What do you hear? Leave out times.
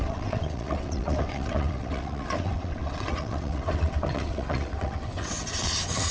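Narrow-gauge train of wooden carriages rolling slowly past, with a steady rumble and irregular clicks and clanks from the wheels on the rails.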